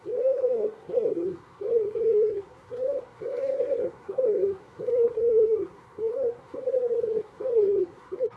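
A pigeon cooing: a series of about a dozen low coos in phrases, each note falling in pitch, ending with a short clipped note.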